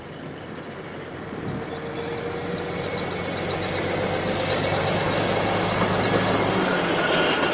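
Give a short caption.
Diesel railcar VT102 running along the track with a trailing coach: engine drone and the rolling of steel wheels on rails, growing steadily louder as it nears.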